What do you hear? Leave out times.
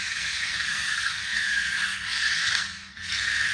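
Small DC gear motors of a homemade RC car whirring as it drives.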